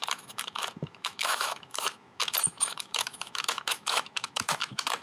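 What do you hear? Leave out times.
Plastic pieces of a hand-held turnstile sliding puzzle clicking and clacking rapidly and irregularly as they are shifted around during a solve.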